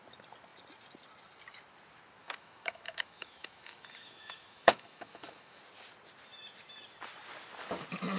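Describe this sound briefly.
Light clicks and taps of small cook-kit pieces being handled on a table.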